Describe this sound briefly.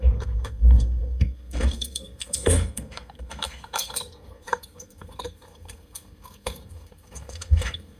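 Metal parts knocking as bolts are fitted.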